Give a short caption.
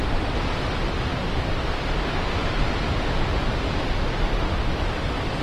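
Steady wind noise across the microphone: a rushing hiss over a fluctuating low rumble.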